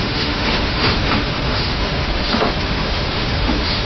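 A few faint clicks and light metal taps from hands working at a pillar drill's chuck, fitting the bolt-mounted rubber bung, over a low steady hiss; the drill motor is not running.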